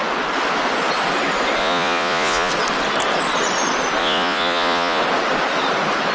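Steady forest ambience: an even rushing hiss, with a few brief high bird chirps about two and a half seconds in and faint high bird calls just after.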